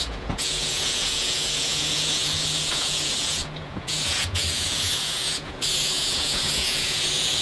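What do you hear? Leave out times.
Aerosol spray adhesive hissing from a can as it coats the back of a tufted rug, ready for the backing cloth to be laid on. It comes first in short bursts.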